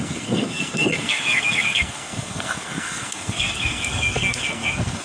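A songbird sings two short phrases of quick repeated chirping notes, each lasting about a second and a half, a couple of seconds apart. Low handling sounds and a few light knocks sit underneath.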